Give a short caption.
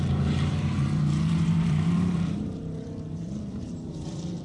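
Ultra4 off-road race car engines revving and running as the cars drive past over rough desert ground. The pitch rises and falls with the throttle.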